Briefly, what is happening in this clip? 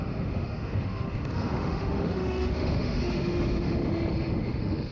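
Radio-controlled Edge 540 model aerobatic plane's motor and propeller running in flight.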